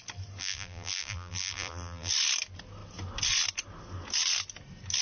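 Ratchet wrench on a spark plug socket extension, clicking in a series of short, irregular bursts as it is swung back and forth to loosen a spark plug from the cylinder head.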